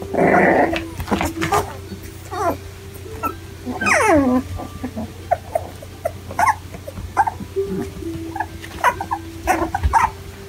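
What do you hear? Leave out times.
Three-week-old Labradoodle puppies playing, giving short high-pitched yips and squeals on and off.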